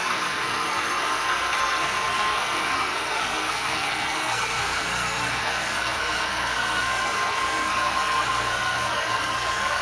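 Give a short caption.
Oreck orbital floor machine running steadily, its pad scrubbing wet tile and grout: a continuous motor hum and scrubbing noise with a faint steady whine.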